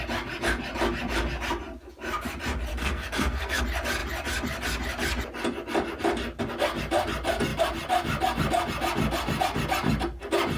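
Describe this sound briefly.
Hand file rasping back and forth across the wooden handle scales of a Kephart knife clamped in a vise, in runs of quick strokes broken by short pauses.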